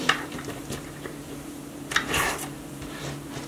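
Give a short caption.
Hands handling a half-finished paracord dog collar: soft rustles and scrapes of nylon cord with a few light clicks.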